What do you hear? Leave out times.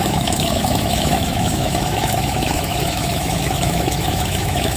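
Water trickling and splashing as a mass of small fish thrash in a shallow pool of water inside a fine mesh net, growing gradually louder.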